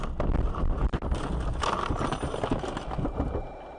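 Loud vehicle and road noise with a run of knocks and clattering, dying down in the last second.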